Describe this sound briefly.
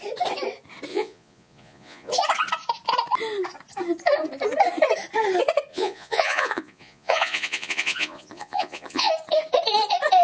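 A baby laughing hard in repeated fits of belly laughter.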